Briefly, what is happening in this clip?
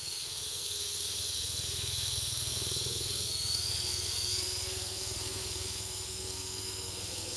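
EXI 450 Pro electric RC helicopter running: a high, steady whine from its electric motor over the whirr of the spinning rotor blades.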